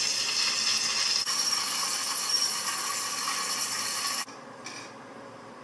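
Plastic dominoes toppling in a long run, a dense rattling clatter played back through a computer's speakers, cutting off suddenly about four and a half seconds in.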